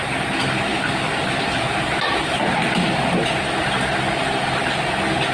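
A few sharp clunks of plastic pipe and fittings being handled against the pump, about two to three and a half seconds in, over a steady mechanical hum.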